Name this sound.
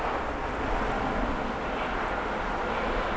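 jet engine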